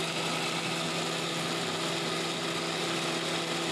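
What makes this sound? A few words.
mixer grinder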